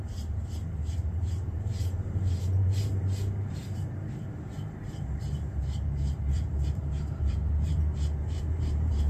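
Gold safety razor scraping through lathered beard stubble in short, rapid strokes, about three a second, over a low steady hum.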